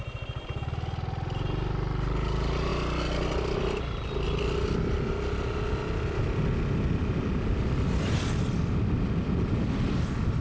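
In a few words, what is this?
motorcycle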